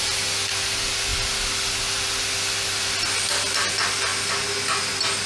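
Arc welder tack-welding steel braces: a steady hiss from the arc, turning into a run of sharp crackles and pops from about three seconds in, over a steady electrical hum.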